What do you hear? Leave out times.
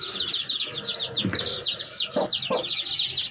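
A brood of young chicks, naked-neck chicks among them, peeping rapidly and almost without pause in high cheeps, with the mother hen's low clucking underneath and a few short knocks.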